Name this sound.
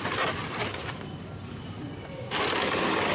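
rustling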